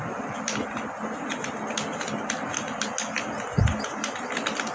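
Typing on a computer keyboard: faint key clicks at an uneven pace, a few a second. A single low thump comes a little before four seconds in.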